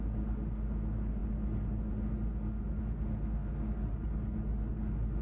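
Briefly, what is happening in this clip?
EMD GP9R locomotive's 16-cylinder two-stroke diesel engine running steadily under way, heard inside the cab, with a few faint clicks.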